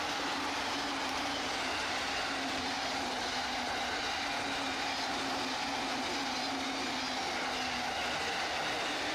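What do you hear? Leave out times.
JR electric train running at high speed.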